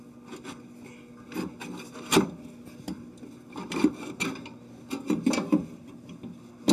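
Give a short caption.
Refrigerator condenser fan motor assembly being slid back into the compressor compartment: its bracket and shroud scrape and knock against the frame in irregular bursts.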